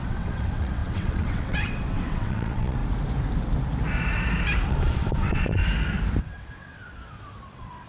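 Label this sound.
crow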